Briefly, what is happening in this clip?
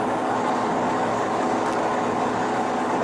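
1955 King 100-inch vertical turret lathe running under power, its drive and gearing giving a steady, even whine of several tones over a mechanical hum as the right-hand railhead is run along the rail at rapid traverse.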